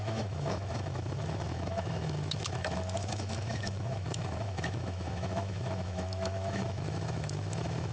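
Rallycross Supercar's engine heard from on board under racing load, its pitch rising and falling with throttle and gear changes. A few sharp clicks come about two and a half and four and a half seconds in.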